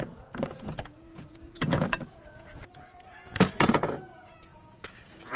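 Farm animals calling: a few short clucks from chickens, then a goat bleating loudly near the end.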